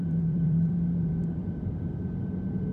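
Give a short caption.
Boeing 737-800's CFM56 turbofan engines heard from inside the cabin over the wing as the jet turns onto the runway for take-off: a steady drone with a high steady whine.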